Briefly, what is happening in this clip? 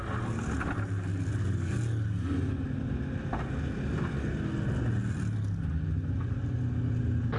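Onboard sound of a USAC Silver Crown dirt champ car's V8 racing engine at speed with wind rush, the engine note rising and falling as the throttle is worked through the turns.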